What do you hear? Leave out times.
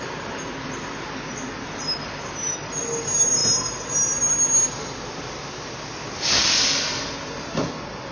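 Vintage electric tram running on its track.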